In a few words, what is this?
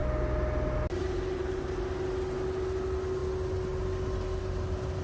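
ATV engine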